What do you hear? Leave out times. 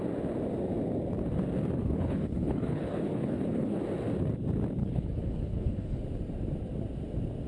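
Wind buffeting an action camera's microphone on a selfie stick during a tandem paraglider flight: a loud, steady low rumble of rushing air.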